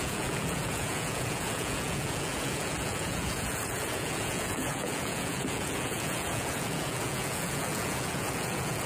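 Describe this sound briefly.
Steady rush of churning water running along a concrete wall, with some wind noise on the microphone.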